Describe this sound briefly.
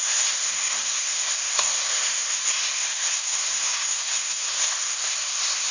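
Chicken and sliced chillies sizzling in hot oil in a wok, stirred with a slotted spatula that scrapes over the pan.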